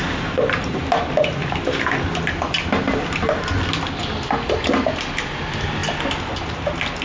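Thin porridge sloshing in a steel pot as a wooden spoon stirs it, with frequent irregular knocks and scrapes of the spoon against the pot's side. The porridge is being stirred to cool it.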